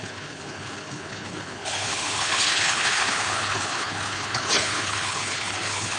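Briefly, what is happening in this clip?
Metal spatula scraping and clinking against a wok while stir-frying noodles in sauce, over a steady sizzle and a low hum.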